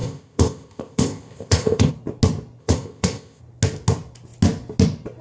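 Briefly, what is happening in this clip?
Basketball dribbled hard on a floor.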